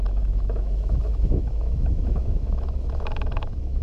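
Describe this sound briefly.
Off-road 4x4 driving over a bumpy dirt track: a steady low engine and tyre rumble with frequent knocks from the rough ground.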